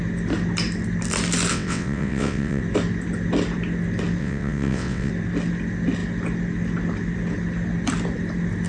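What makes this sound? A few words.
eating bread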